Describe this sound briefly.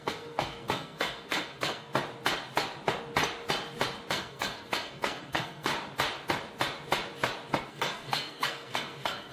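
Power forging hammer's ram striking a red-hot steel disc in a ring die.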